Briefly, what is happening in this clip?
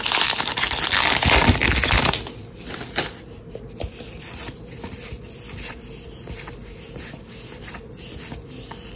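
Baseball card pack wrappers being torn open and crinkled in three loud bursts.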